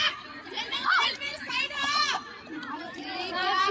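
Girls shouting and cheering during a kho-kho match: several high-pitched voices calling out and overlapping, with the loudest shout about half a second in.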